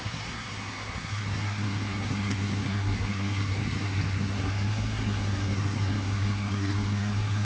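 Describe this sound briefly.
Ram TRX pickup driving.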